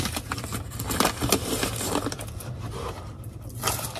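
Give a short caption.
Typing on a computer keyboard.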